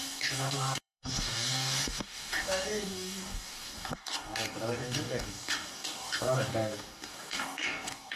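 Food sizzling in a hot pan while it is stirred, with scattered clinks and knocks of a metal spoon against the pan.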